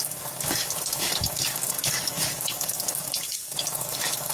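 A hand rubbing and crumbling damp flaked corn meal for cuscuz in a plastic bowl, making an irregular crackling and rustling, with a brief pause about three and a half seconds in.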